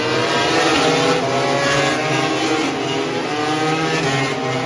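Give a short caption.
Road-racing motorcycles going past on a circuit, their high-revving engines repeatedly rising and dropping in pitch as they accelerate.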